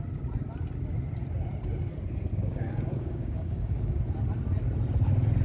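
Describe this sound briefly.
Street traffic.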